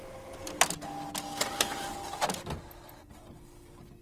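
A printer running: a motor whirring with a steady tone, broken by a series of sharp mechanical clicks and knocks, going quieter near the end.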